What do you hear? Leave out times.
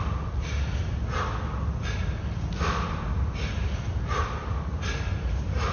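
A man's sharp, forceful breaths in a quick steady rhythm, from the exertion of repeated kettlebell cleans, over a steady low hum.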